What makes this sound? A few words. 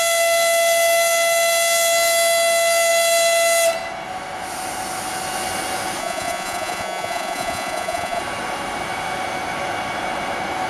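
electric locomotive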